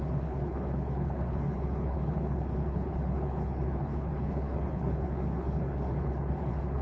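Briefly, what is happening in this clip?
Steady low rumble of a vehicle in motion, heard from inside.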